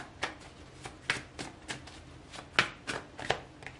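A tarot deck being shuffled by hand: a run of irregular, crisp card snaps and slaps, the loudest just under three seconds in.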